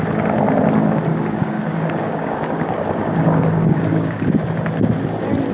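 A steady low engine drone with wind noise on the microphone.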